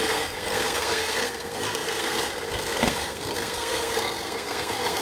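Electric ice shaver grinding a block of ice into shaved ice: a steady rasping noise with a motor hum underneath.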